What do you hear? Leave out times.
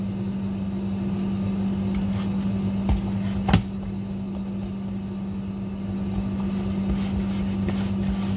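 A steady electric motor hum, as from a kitchen fan or appliance, with a few sharp taps and knocks at irregular intervals.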